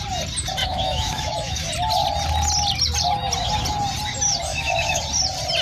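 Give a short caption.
Aviary birds calling.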